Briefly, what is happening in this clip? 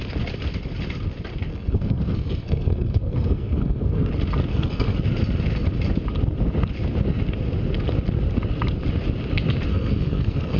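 Wind rushing over the microphone of a camera on a mountain bike riding down a dirt forest trail, with tyre noise and scattered clicks and rattles from the bike over bumps.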